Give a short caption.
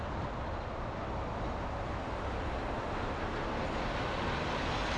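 A car driving on city streets: steady engine rumble and tyre-on-road noise.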